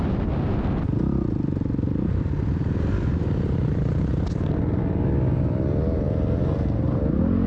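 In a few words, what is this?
dirt bike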